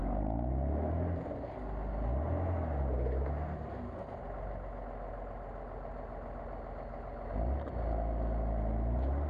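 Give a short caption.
Jeep Cherokee's engine revving hard in repeated bursts, its pitch rising and falling, as the truck struggles to claw through deep mud.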